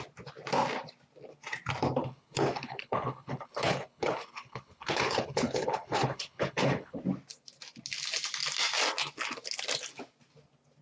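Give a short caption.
Cardboard hobby box of Upper Deck Masterpieces hockey cards being torn open by hand and its foil-wrapped packs pulled out and stacked: irregular crinkling, tearing and rustling of cardboard and wrappers.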